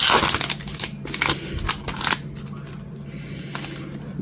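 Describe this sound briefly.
Foil wrapper of a Topps baseball card pack being torn open and crinkled while the cards are pulled out.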